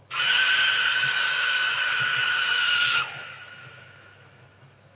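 A loud, shrill, scream-like sound from up in the sky, of unknown origin, likened to a banshee. It starts abruptly, holds one steady high tone with a hiss above it for about three seconds, then drops off suddenly and fades away.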